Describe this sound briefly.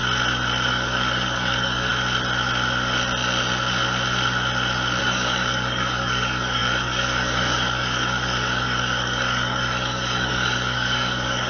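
Small wood lathe's electric motor running at a steady pitch while a skew chisel cuts into a small spinning wooden piece.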